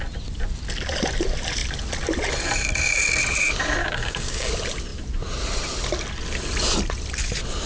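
Close handling noise: a hand, sleeve and fishing rod rubbing and scraping against the camera, with small clicks, over a steady low wind rumble. A short high whine comes about two and a half seconds in.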